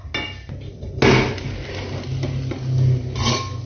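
Frying pan being handled on a glass hob: a sharp knock about a second in and a lighter clink near three and a half seconds, with a low steady hum in between.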